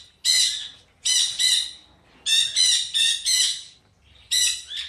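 A bird squawking: harsh, high-pitched calls repeated in quick runs of two or three a second, with short pauses between runs.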